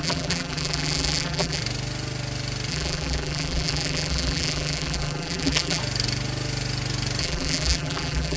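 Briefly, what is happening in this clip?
The Jansen MB-300 mini backhoe's engine runs steadily while its hydraulic bucket digs into soil, with a few scattered clicks and knocks.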